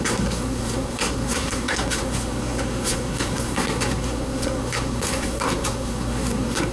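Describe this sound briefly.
A Crystal Visions Tarot deck being shuffled by hand, hand over hand. The cards make irregular quick clicks that come in short clusters, with brief pauses between them.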